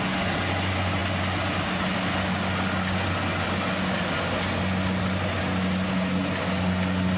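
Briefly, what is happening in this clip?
Kubota 70 combine harvester's diesel engine running steadily as it cuts rice, a constant low drone.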